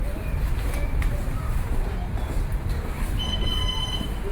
Huangpu District, Shanghai - Old neighborhoods
Walking in the narrow old residential shuttle, Binaural recording, Zoom H6+ Soundman OKM II
Shanghai, China, 27 November 2013, 16:25